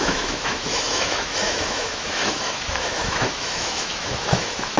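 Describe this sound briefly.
Footsteps and knocks of someone walking through an empty house, irregular short knocks and clicks over a steady hiss.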